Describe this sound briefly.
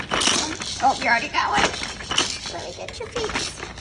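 Clattering and knocking of a plastic baby activity jumper and the toys hanging on it as a baby is lowered into its seat.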